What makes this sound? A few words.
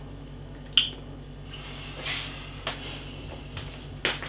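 lip smacking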